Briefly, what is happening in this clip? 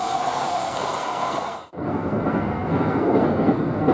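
Kintetsu 80000-series Hinotori limited express electric train running. It first comes out of a tunnel and through a station, growing louder.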